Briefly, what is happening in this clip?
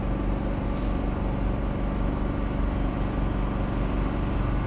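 Diesel engine of a Peterbilt semi truck idling steadily.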